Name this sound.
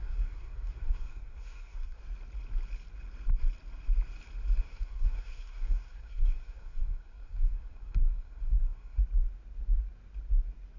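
water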